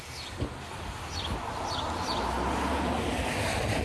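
A road vehicle passing the crossing, its engine and tyre noise swelling gradually over a few seconds, with faint short high chirps repeating throughout.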